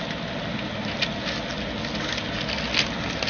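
A litter of four-week-old Goldendoodle puppies eating together from one dish, lapping and smacking at soft puppy food: a steady patter of small wet smacks and clicks.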